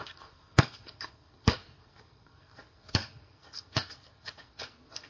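Basketball bouncing, with four loud bounces at uneven spacing and lighter taps between them.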